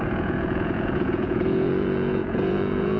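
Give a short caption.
Yamaha YZ250 two-stroke dirt bike engine revving up and down repeatedly as it is ridden, rising and falling with the throttle.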